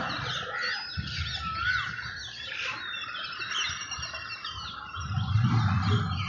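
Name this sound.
birds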